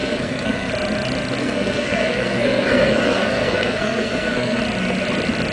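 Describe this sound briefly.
Kayak paddle strokes, with faint splashing and water lapping at the plastic hull, over a steady hum of an indoor pool hall.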